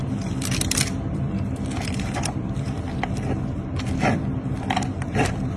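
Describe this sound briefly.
Knife and fork working through a piece of smoked meat on butcher paper: a dozen or so sharp crackles and scrapes as the blade cuts the crusty bark and the fork pulls the meat apart.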